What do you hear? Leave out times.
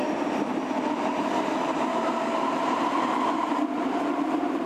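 Kobe Municipal Subway 1000 series car's GTO-VVVF inverter and traction motors whining under the running noise of the train.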